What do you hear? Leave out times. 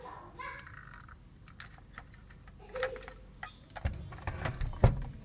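Plastic clicks and knocks of a toy crane tow truck being handled, its crane arm and flatbed moved by hand.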